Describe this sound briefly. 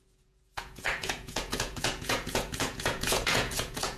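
A deck of oracle cards shuffled by hand.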